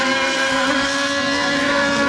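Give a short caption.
Several radio-controlled racing boats running flat out, a high engine note from more than one boat whose pitch dips and climbs again several times as the boats ease off through the turns and accelerate out.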